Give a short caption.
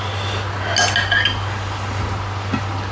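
Metal spoon clinking against glass and ceramic dishes.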